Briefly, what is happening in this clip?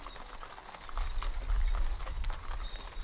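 Hooves of a harnessed team of draft mules clip-clopping on a paved road as they pull a covered wagon, a steady irregular patter of hoofbeats.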